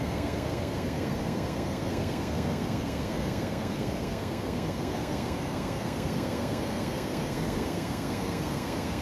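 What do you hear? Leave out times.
Steady rush of water flowing at a river lock, unchanging throughout.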